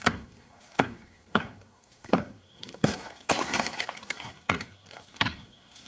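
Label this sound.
demolition blows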